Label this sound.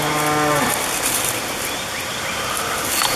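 cow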